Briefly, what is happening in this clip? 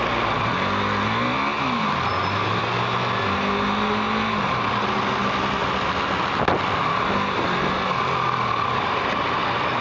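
Motorcycle engine running under way in traffic, its pitch rising and falling as it accelerates and eases off, over a steady rushing noise of wind and road.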